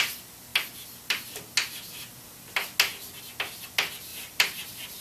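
Chalk writing on a chalkboard: about ten sharp taps and short scrapes as the chalk strikes the board, unevenly spaced at roughly two a second.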